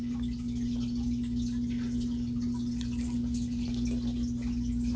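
A steady low hum, one unchanging tone, with faint soft rustles as a purse is handled.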